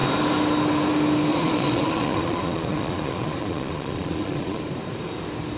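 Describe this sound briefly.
Boeing 747-400 freighter's four jet engines running as it rolls along the runway at close range.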